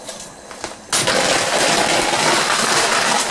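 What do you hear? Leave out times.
Soup broth sloshing in a stainless steel pot as a silicone spatula stirs noodles in, with light scrapes and taps of the spatula against the pot.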